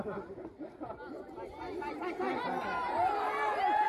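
A crowd of schoolchildren chattering and calling out over one another, growing louder near the end.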